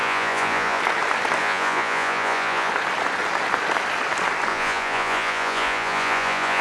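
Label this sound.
audience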